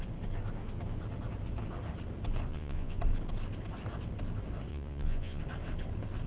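Stylus scratching and tapping lightly on a tablet screen while handwriting a few words, small irregular clicks over a low steady hum.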